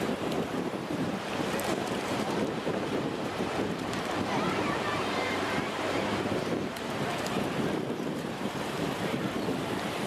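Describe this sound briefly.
Steady outdoor noise of wind on the microphone, with faint voices of onlookers in the background.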